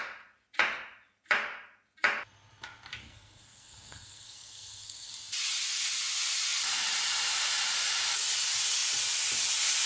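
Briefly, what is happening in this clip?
A chef's knife slicing through a mushroom onto a wooden cutting board.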